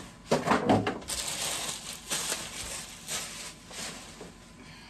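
Cardboard and plastic packaging being handled while unpacking: a few sharp knocks and scrapes about half a second to a second in, then rustling that fades away.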